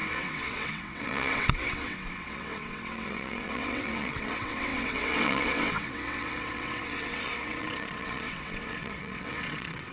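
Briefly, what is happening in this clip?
Dirt bike engine running at low speed over a rocky trail, its revs rising and falling with the throttle, with a few sharp knocks and some clatter from rocks under the wheels.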